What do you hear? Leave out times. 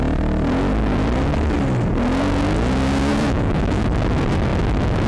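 Enduro motorcycle engine revving up and down as the bike is ridden over a rough dirt trail, very loud on the on-board microphone.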